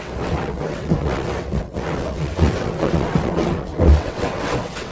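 Soft handling noise of latex balloons being pressed and wrapped onto a metal hoop: irregular light rubbing and small knocks, with a louder low thump about four seconds in.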